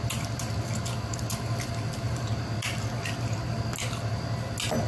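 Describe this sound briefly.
Close-miked chewing of a mouthful of chitterlings.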